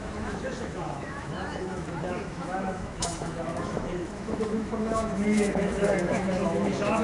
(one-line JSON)
{"title": "Carpiano (MI), Italy - Saturday morning on main street", "date": "2012-10-20 10:00:00", "description": "lazy autumn morning in the small village. People walking, Old men \"i vècc\" speaking dialect in front of the bar", "latitude": "45.34", "longitude": "9.27", "altitude": "91", "timezone": "Europe/Rome"}